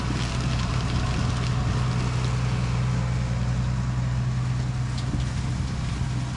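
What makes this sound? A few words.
combine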